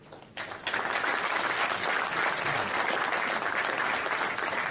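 Audience applauding: dense clapping that starts just under a second in and keeps up steadily.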